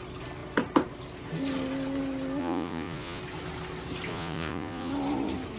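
Japanese domestic cat giving two long, low, drawn-out yowls, each about a second and a half, that rise a little and drop away at the end. Two sharp clicks come just before them.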